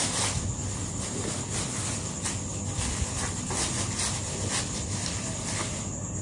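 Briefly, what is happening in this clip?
A steady high-pitched insect trill, with scattered light clicks and plastic rustles from handling a plastic glove, and flip-flop steps on a concrete floor.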